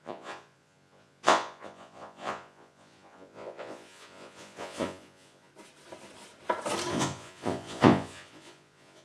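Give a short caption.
Plywood panel being handled against the wooden frame of a chicken brooder: irregular knocks, taps and scrapes of wood.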